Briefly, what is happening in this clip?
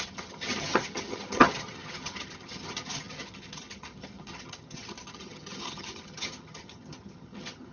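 Clicks and rattles from a wire dog crate being handled, together with the rustle of a plastic tarp underfoot.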